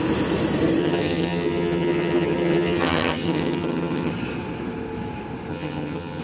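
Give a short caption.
CC206 diesel-electric locomotive running light, its engine and wheels growing louder as it comes up and passes close by, with a steady whine over the rumble.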